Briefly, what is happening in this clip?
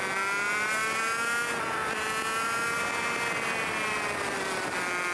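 Honda CT110 postie bike's small single-cylinder engine running under way.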